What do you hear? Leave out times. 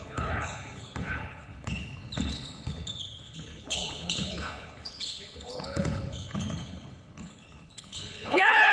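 A basketball bouncing on a sports hall floor amid players' shouts, the knocks ringing in the large hall.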